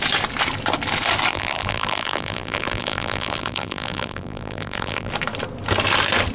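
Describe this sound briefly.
Clear plastic packaging around a rolled diamond painting kit crinkling and rustling as hands struggle to open it.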